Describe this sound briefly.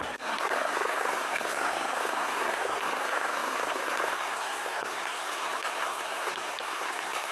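Rain falling onto puddles and wet ground, a steady hiss with scattered ticks of single drops.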